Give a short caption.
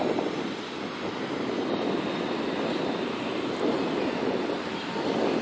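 Wind rushing over a phone's microphone as the bicycle rides along, a steady rushing noise that swells several times.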